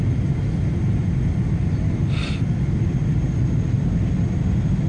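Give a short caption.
Airliner cabin noise of a Boeing 777-300 on its landing approach, heard from a window seat over the wing: a steady low rumble of the engines and rushing air.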